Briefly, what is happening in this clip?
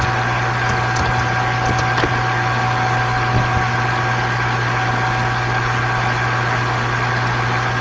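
Steady low hum and hiss of an open microphone line.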